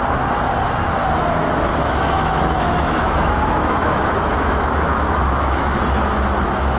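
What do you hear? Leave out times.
Small toy quadcopter's motors and propellers whirring in flight, the pitch wavering up and down as the throttle is worked, over a steady low rumble.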